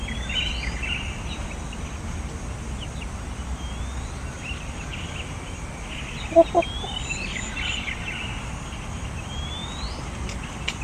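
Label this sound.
chicken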